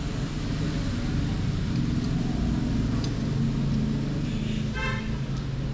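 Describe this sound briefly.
A vehicle engine running with a steady low hum that grows louder.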